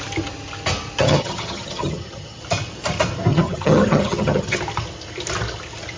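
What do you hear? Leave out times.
Hand dishwashing at a stainless-steel sink: water splashing and running, with repeated short clinks and knocks as a glass, a ceramic bowl and utensils are washed and set into a metal wire drying rack.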